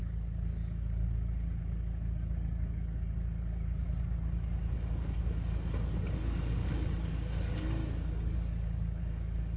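Second-generation Mitsubishi Pajero off-roader driving slowly over a muddy, snowy track, its engine a steady low rumble as it comes toward the listener.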